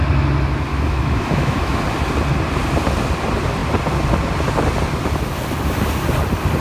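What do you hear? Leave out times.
Small boat under way: a steady low engine drone, with wind buffeting the microphone and water rushing past the hull.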